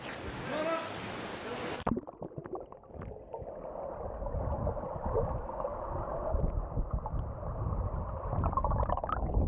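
Rough lake water slapping and splashing at the surface, then heard from below when the microphone goes underwater about one and a half seconds in: a muffled low churning and bubbling with scattered clicks, until it breaks the surface again near the end.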